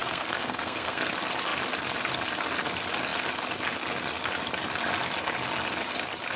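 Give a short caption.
Sesame-coated glutinous rice balls deep-frying in vegetable oil.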